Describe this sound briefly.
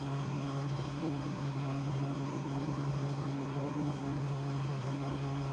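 Beko front-loading washing machine on its spin cycle: the drum spinning with a steady motor hum.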